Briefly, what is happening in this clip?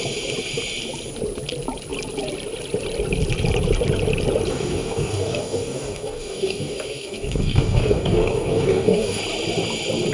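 Underwater noise of a scuba diver breathing: a short hiss from the regulator on each breath in.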